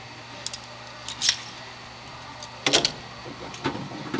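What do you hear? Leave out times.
Metal clicks, clunks and rattles as a door-popper solenoid and its pull cable are handled and fitted inside a steel truck door, over a steady low hum.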